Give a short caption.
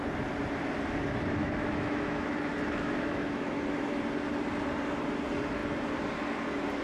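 Pacific National 90 class diesel-electric locomotives hauling a coal train, their EMD 16-710 two-stroke V16 engines giving a steady drone with a constant hum that holds the same pitch throughout.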